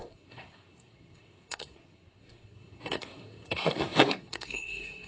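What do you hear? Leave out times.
Scattered light clicks and knocks of steel kitchenware being handled while spices are added to a bowl of fish.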